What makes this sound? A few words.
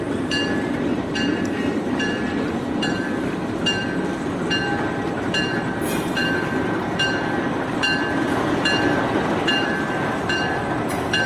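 crossing bell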